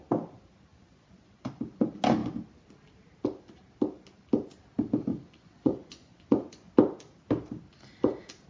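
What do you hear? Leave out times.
Clear stamp on an acrylic block being tapped on an ink pad and pressed onto cardstock.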